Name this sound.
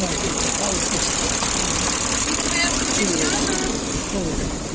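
car hood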